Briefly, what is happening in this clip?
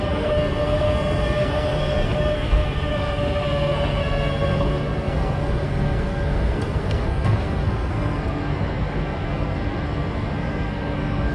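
Madrid Metro Line 10 train running.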